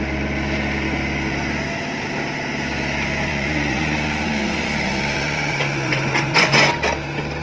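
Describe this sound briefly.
SDLG mini excavator's diesel engine running steadily while it digs soil, its note shifting a little a few times.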